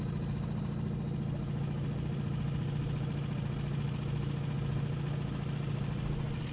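Dinghy outboard motor running steadily at low canal speed, an even low hum with no change in pitch.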